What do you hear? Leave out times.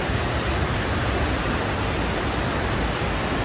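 Steady rush of white-water rapids, a fast river pouring over boulders.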